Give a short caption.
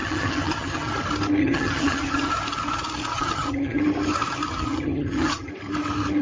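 Wood lathe running with a steady motor hum while a turning tool cuts the face of a spinning disc of glued-together firewood pieces, a continuous rasping scrape of steel on wood.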